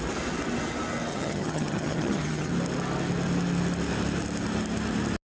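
Electric arc welding on a steel pressure vessel: a steady hiss and crackle from the arc, under a low hum. The sound cuts off abruptly near the end.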